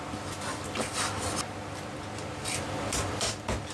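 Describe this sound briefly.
Heavy Chinese cleaver chopping roast goose on a thick wooden chopping block.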